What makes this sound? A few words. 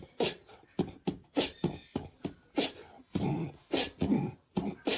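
human voice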